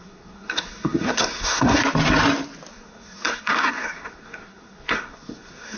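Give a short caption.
Light knocks, rattles and scrapes from handling a round plate and marking it with a pen.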